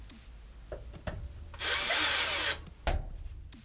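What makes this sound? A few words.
impact driver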